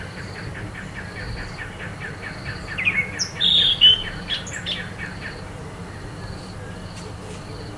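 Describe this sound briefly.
Wild birds calling in short sharp chirps and trills, coming in scattered clusters, with an insect's steady high ticking behind them.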